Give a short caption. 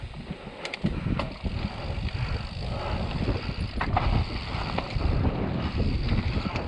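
Mountain bike descending a rough dirt trail, heard from the rider's own camera: knobby tyres rumbling over dirt and rocks, with frequent clicks and rattles from the bike.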